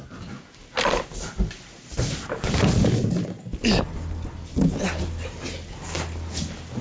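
Inflated latex balloons being batted and bumped by a German Shepherd jumping among them: a handful of hollow thumps a second or so apart, the loudest about two and a half seconds in.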